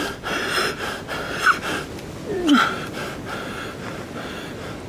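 A man's laboured, wheezing breaths and gasps, with a short falling moan about two and a half seconds in, then trailing off. This is the breathing of a man gravely ill with flu.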